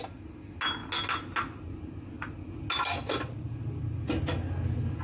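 A silicone spatula with a wooden handle knocking and scraping against a glass mixing bowl, giving sharp glassy clinks in small clusters.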